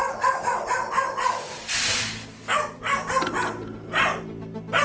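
A dog barking repeatedly in quick runs of short, sharp barks, with one longer, noisier burst about two seconds in.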